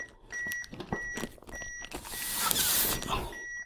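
AED beeping a steady CPR metronome, one short high beep about every 0.6 s. From about two to three and a half seconds in, a rescue breath is blown through a plastic face shield into a CPR manikin, a loud breathy hiss.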